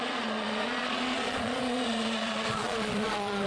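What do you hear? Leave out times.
Rally cars driven flat out through corners one after another, engines revving high and dropping at each gear change, with tyres sliding on the loose, muddy surface.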